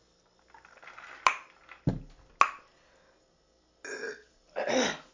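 A woman burping, several short belches after drinking through a straw, with two sharp clicks in the first half.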